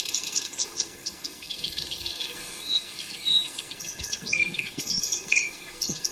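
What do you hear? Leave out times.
Songbirds singing, several chirps and whistles overlapping.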